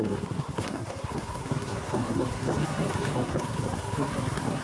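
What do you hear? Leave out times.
Wind buffeting the microphone over the steady noise of a moving vehicle, gusting up and down.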